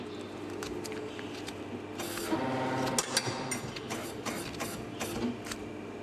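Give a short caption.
Hoof knife paring horn from the sole of a cow's claw: a run of short scraping cuts over a steady mechanical hum.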